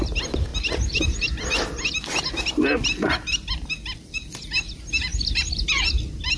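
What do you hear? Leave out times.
Birds calling over and over in quick, short chirps, with wind rumbling on the microphone.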